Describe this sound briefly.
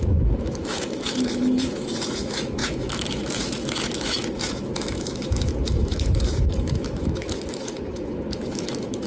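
Crinkling and rustling of packaging as jewelry findings are handled and sorted, with a few soft bumps, over a steady low background hum.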